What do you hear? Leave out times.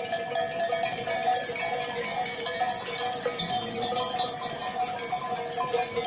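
Many livestock bells on a passing flock of sheep and goats, clanking continuously as a dense mix of overlapping ringing tones.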